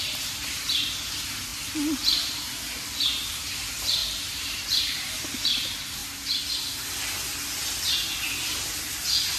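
A bird repeating a short, high, slightly falling chirp roughly once a second, over a steady low background hum.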